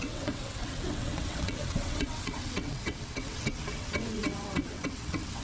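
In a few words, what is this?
griddle spatula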